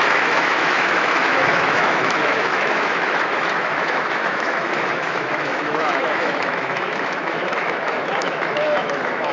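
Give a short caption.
A large audience giving a standing ovation.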